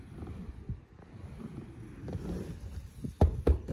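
Quad roller skate wheels rolling and rumbling on a wooden mini ramp, with a quick run of several loud knocks about three and a half seconds in.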